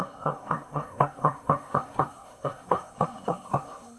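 A quick run of hollow knocks on a hard surface, about four a second, pausing briefly about halfway through and stopping shortly before the end.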